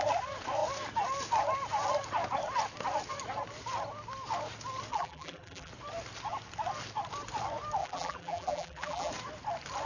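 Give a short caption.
A pack of beagles baying together, many overlapping rising-and-falling bawls without a break, the sound of hounds running a rabbit on its scent.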